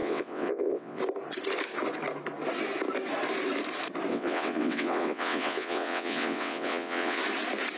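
Close-up rustling, crackling and light tapping of small items being handled and packed into a drawstring bag, with many quick clicks over a steady rustle.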